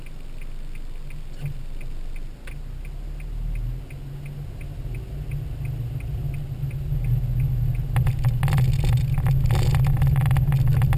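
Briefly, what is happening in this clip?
Car engine and road noise heard from inside the cabin.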